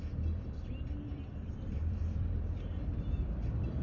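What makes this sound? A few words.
vehicle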